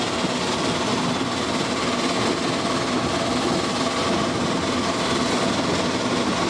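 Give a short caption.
Steam tank locomotive running under steam with a train, heard from its bunker end: a steady, loud mix of engine working and wheels on the rails.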